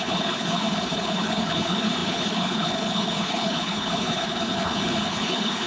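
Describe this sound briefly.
Steady steam hiss from BR Standard Class 7 Pacific No. 70000 Britannia standing in steam.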